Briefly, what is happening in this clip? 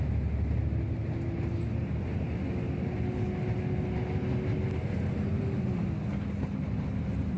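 Inside a moving city bus: steady drone of the drivetrain and tyre noise on the road.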